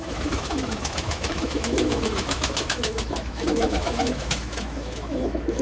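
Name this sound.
pigeon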